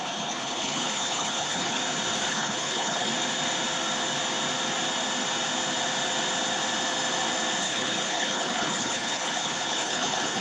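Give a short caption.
Metal lathe turning a large metal cylinder under cut.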